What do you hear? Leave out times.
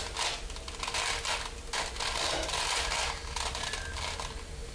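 Deck of playing cards handled and shuffled by hand: irregular soft flicks, snaps and rustles of card on card, over a steady low hum.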